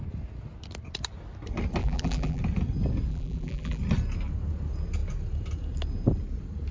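Motorboat underway: a steady low engine and hull rumble that grows louder about two seconds in, with light clicking and rattling throughout and a single knock near the end.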